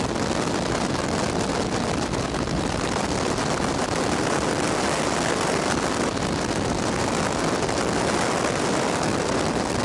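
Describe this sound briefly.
Kawasaki KLR650 single-cylinder motorcycle engine being ridden.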